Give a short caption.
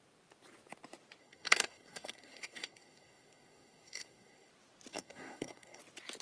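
Small cardboard box of firecrackers being handled and opened: short scrapes, taps and rustles of the lid and inner tray.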